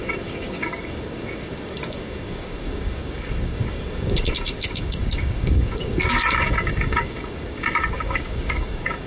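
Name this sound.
bird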